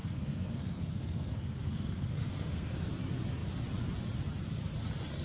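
Steady low rumble of outdoor background noise, with a thin high tone throughout and a brief crackle near the end.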